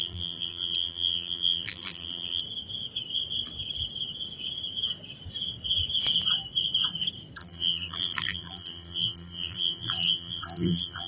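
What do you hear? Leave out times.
A chorus of crickets trilling steadily through the night air.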